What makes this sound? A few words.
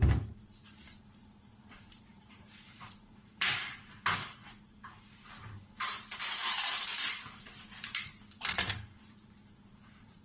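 frying meat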